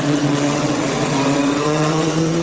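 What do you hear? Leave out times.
Minimoto engines running and revving, their pitch rising and falling, under people talking.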